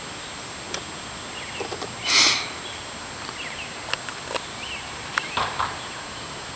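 Outdoor ambience with a few faint sharp clicks and several brief rustles, the loudest about two and a half seconds in, plus a few faint high chirps of small birds.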